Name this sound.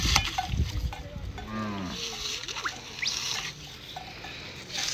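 cattle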